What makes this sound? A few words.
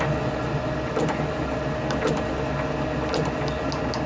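lathe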